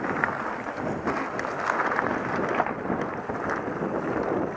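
Mountain bike tyres rolling fast over loose gravel and rock, a steady rough rumble with scattered small clicks and rattles, mixed with wind buffeting the helmet camera's microphone.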